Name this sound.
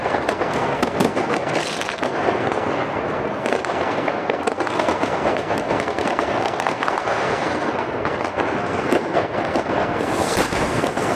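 fireworks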